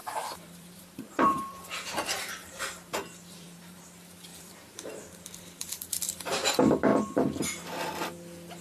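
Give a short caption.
Kitchen knife cutting carrot and ginger on a wooden tabletop: scattered sharp clicks and taps of the blade.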